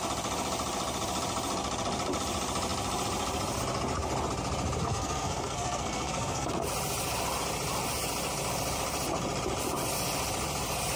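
Compressed-air paint spray gun hissing as it sprays a machine head, over a steady mechanical drone, with a few irregular knocks.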